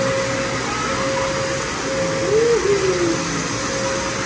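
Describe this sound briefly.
Upright bagless vacuum cleaner running steadily on carpet, an even rushing noise with a steady motor whine.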